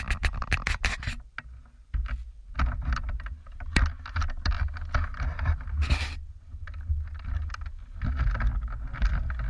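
Rustling, scraping and clicking of a rider's jacket, gloves and gear rubbing against a helmet-mounted camera's microphone as he moves about, over a steady low rumble.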